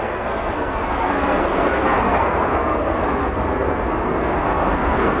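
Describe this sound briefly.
F-15J twin-engine fighter jets taking off on full afterburner, a continuous loud jet roar.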